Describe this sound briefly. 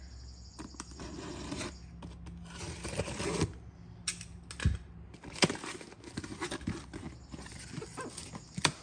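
Utility knife cutting the packing tape on a cardboard box, with tearing and scraping, several sharp clicks, and the cardboard flaps pulled open.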